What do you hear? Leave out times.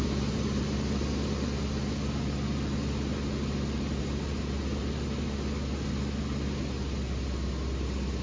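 Light aircraft's engine and propeller droning steadily inside the cockpit on final approach.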